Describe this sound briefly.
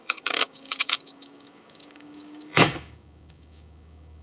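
Aluminium caps and the steel head of a split-head mallet clinking and knocking against a metal plate on a workbench as they are handled and test-fitted.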